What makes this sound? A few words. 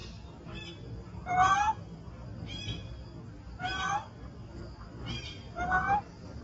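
macaque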